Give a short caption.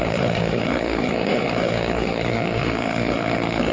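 Champ kart's engine running hard at near-constant high revs, close up from an onboard camera mounted on the kart, its pitch holding almost level lap after lap.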